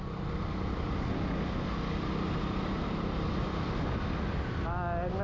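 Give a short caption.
Motorcycle running at road speed, its engine noise mixed with wind rush on the microphone.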